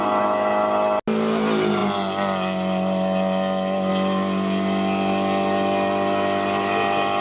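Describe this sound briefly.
Race car engine revving high up a hill-climb course, its note held steady for stretches and stepping down in pitch a few times.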